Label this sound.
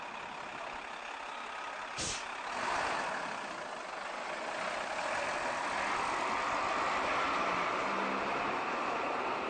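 truck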